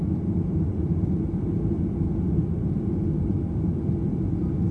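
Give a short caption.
Steady cabin noise inside a Boeing 737-800 climbing out: the low drone of its CFM56-7B engines and rushing airflow, heard from the rear of the cabin.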